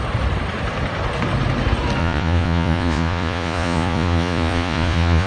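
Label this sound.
bus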